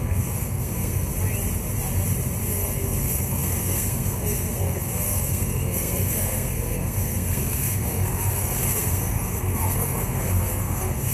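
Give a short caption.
Steady low rumble of a running engine, with faint indistinct voices in the background.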